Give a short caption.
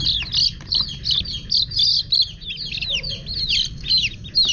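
A group of baby chicks peeping without pause, many short high-pitched cheeps overlapping one another.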